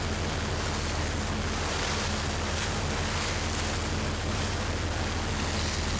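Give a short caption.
Sportfishing boat's engines running steadily under way while trolling, with a constant low drone. Wind buffets the microphone over the rush of the wake.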